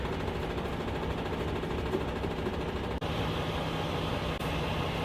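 Truck engine idling close by, a steady low rumble with a rapid, even rattle.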